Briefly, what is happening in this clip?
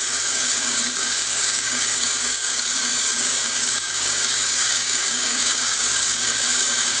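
Bathroom sink tap running steadily, the stream splashing over a glass and hands held under it as the glass is rinsed.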